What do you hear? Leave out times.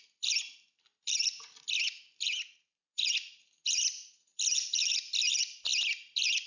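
Budgerigar chirping in short, high chirps separated by brief silences.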